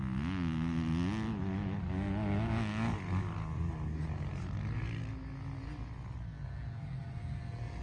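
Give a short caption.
Small 50cc two-stroke KTM dirt bike engines revving hard, their pitch rising and falling over and over as the throttle is worked through jumps and turns.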